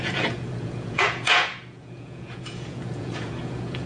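Knife cutting through a stuffed bell pepper and striking a metal sheet pan: two sharp clinks a little over a second in, the second louder, with a short ring. Faint mouth sounds follow as a forkful is eaten.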